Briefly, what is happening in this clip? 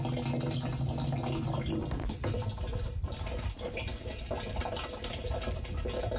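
Thin stream of siphoned, filtered water running from clear tubing into the neck of a plastic jerry can, filling it.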